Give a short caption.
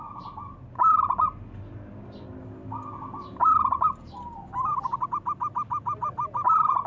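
Zebra dove cooing.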